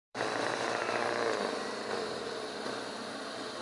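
Off-road 4x4 engine running hard under load as a vehicle stuck in a muddy water hole is driven and pulled. It is loudest for about the first second, then settles to a steadier run.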